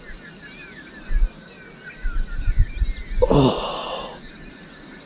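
A person waking up gives one drawn-out groan that falls in pitch, about three and a half seconds in. Faint birdsong chirps in the background.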